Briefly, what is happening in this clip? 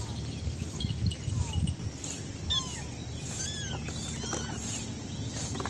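Outdoor ambience: many short, scattered chirping calls of small birds, over a faint, evenly pulsing insect drone. A few soft low thumps and one sharp click sit among them.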